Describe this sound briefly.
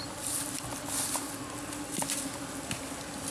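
Footsteps rustling and crackling through grass and undergrowth over a steady insect drone.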